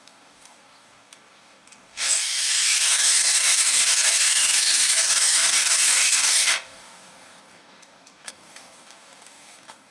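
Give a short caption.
Cordless drill spinning a coarse, about 40-grit tire-buffing tool against the inside rubber of a truck tire, grinding it smooth to prepare a spot for a patch.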